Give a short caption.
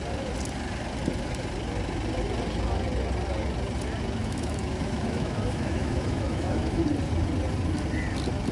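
Busy roadside ambience: a steady low rumble of passing or idling vehicles under continuous background chatter, with a few sharp knocks of a knife on a wooden cutting table as tuna is cut.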